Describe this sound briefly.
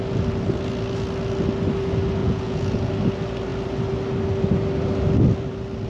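Crawler crane diesel engines running steadily under load during a tandem lift, with a constant whine over a low rumble.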